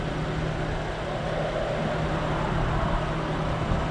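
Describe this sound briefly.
Idling car heard from inside the cabin: steady engine and road-noise hum.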